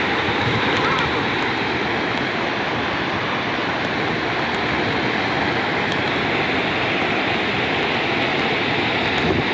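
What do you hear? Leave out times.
Steady rush of floodwater pouring over a dam spillway, with wind buffeting the microphone.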